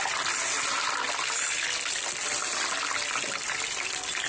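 Battered lotus stem fritters (nadru monje) deep-frying in hot oil, a steady sizzle with dense crackling.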